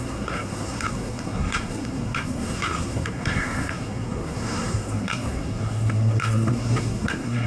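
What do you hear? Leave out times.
Fingers pressing and patting minced chicken into a patty on a banana leaf.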